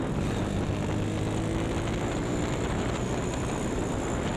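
Motorcycle engine from a Yamaha Mio scooter fitted with a Honda Megapro single-cylinder four-stroke engine, running steadily while riding, mixed with wind noise.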